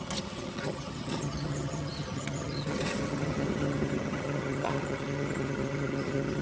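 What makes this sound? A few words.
road traffic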